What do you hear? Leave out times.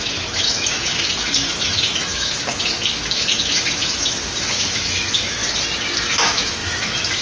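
Chicken pieces frying in hot oil in a wok: a steady sizzle full of small crackles.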